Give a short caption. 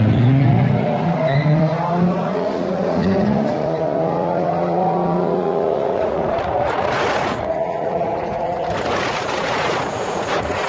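Two Honda four-cylinder cars, a Civic with an R18 engine and a car with a B18, launching side by side from a standing start and accelerating hard.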